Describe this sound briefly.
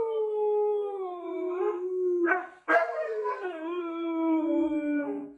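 Siberian husky howling and 'talking'.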